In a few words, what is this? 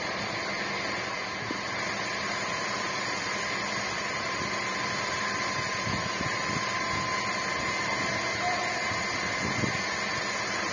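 engine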